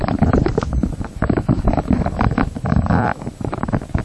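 Irregular rumbling and knocking on the microphone of a handheld camera as it is moved: handling noise, with some wind buffeting the microphone.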